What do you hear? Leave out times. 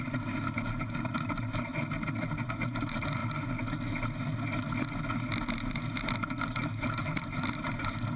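Iceboat sailing over rough lake ice: a steady, loud rumble and hiss from the runners scraping the ice, carried through the wooden hull, with rushing air.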